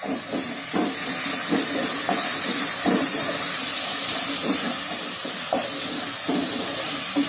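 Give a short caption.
Diced vegetables and peanuts sizzling in hot oil in a nonstick pot while a wooden spatula stirs them, with repeated scrapes and knocks against the pan.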